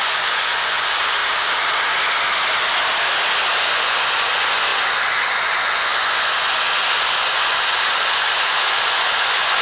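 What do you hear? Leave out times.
A giant string of firecrackers going off all at once, so many reports at a time that they merge into one loud, steady hiss.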